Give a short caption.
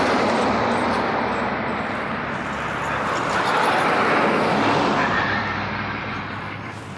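Road traffic going by on a highway.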